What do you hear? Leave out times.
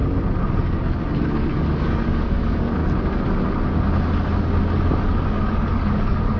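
Car engine and tyre noise heard from inside a moving car's cabin, a steady rumble throughout. The engine note rises and falls slightly as the car speeds up and slows.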